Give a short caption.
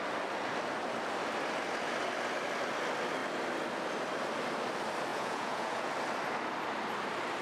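Steady road traffic: cars, vans and articulated lorries driving past one after another, engines and tyres running.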